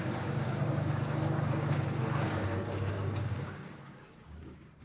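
Vacuum emulsifying mixer's agitator churning water in its stainless-steel tank: a loud rushing, splashing wash over a steady low motor hum, which dies away about four seconds in.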